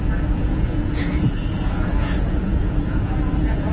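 Airport departure-lounge ambience: a steady low rumble with a faint constant hum and distant voices.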